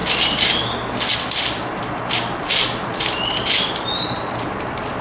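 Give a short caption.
A 4x4 speedcube being turned fast in the hands: irregular bursts of plastic clicking and clacking from the layer turns.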